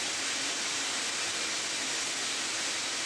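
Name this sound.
steam locomotive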